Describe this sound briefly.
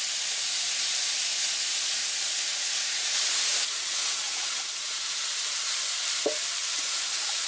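Shredded cabbage sizzling in a hot metal wok as it is tipped in and stirred, with occasional light clinks of metal against the pan.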